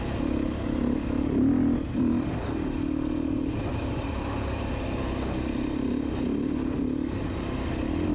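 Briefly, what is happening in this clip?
Dirt bike engine running continuously while riding.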